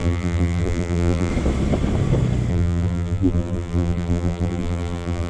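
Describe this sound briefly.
Motorcycle engine running as the bike rides along a lane.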